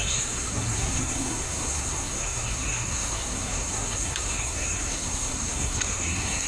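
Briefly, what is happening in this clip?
Outdoor pond-side ambience.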